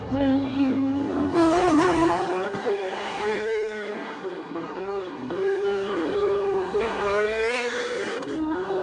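Racing car engine revving hard through a tight hairpin, its pitch rising and dipping as the driver lifts off and changes gear. There is a sharp climb in revs about one and a half seconds in, and another one near the end.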